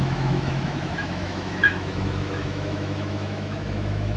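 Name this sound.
car engine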